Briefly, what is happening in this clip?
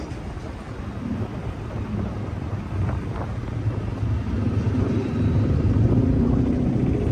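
Wind buffeting the microphone of a camera riding on a moving two-wheeler, a steady rumbling noise over road traffic.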